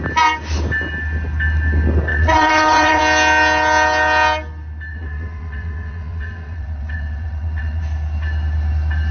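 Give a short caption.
Union Pacific diesel freight locomotive sounding its multi-chime air horn: a blast, a brief toot.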